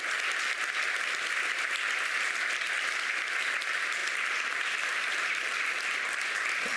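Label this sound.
applause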